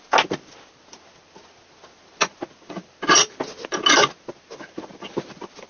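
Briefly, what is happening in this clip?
Sharp metallic clinks and clanks, spread irregularly, as a steel bench vise is worked and a thin perforated steel bracket is clamped and handled in its jaws.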